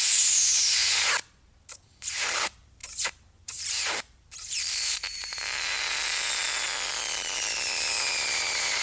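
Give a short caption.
Electric arc between graphite electrodes run on 36 V from three 12 V lead-acid batteries in series. It begins as a string of sharp crackling bursts as the arc strikes and breaks.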